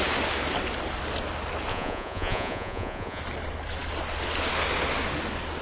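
Small Gulf waves washing up on a sandy beach: a surf hiss that swells and fades about three times, over a steady low wind rumble on the microphone.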